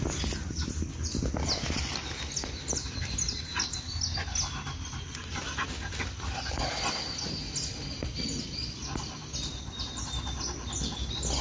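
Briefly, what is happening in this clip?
Bandog puppy panting hard with its tongue out after several minutes of prey-drive training.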